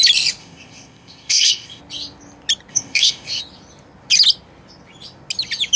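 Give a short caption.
Rosy-faced lovebirds chirping: short, sharp, high-pitched chirps in irregular clusters.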